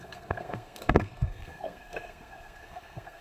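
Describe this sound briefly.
Swimming-pool water splashing and gurgling around a camera at and below the surface as swimmers stroke and kick past. There are several sudden louder splashes.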